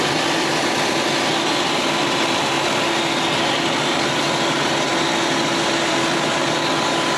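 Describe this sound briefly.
Shop vac running steadily with a whine, its hose sucking dust out of a furnace's blower compartment and off the blower wheel. The whine shifts in pitch a few times.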